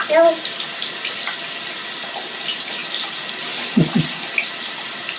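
Bathroom sink faucet running water into the basin, faint and steady. A child's short high vocal sound comes just under half a second in.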